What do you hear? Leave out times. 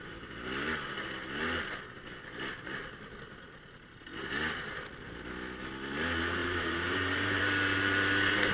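Apache quad bike's engine running as it is ridden.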